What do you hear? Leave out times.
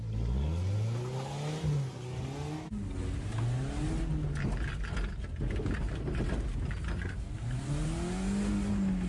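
Ford Ranger pickup's engine revving up and down over and over, its pitch repeatedly climbing and falling as the truck is driven hard through mud and leaves.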